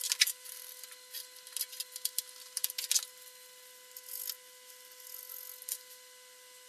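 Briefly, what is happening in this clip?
Small metal clicks, taps and scrapes of screws, nuts and a spanner being handled on an aluminium amplifier chassis while parts are fastened in.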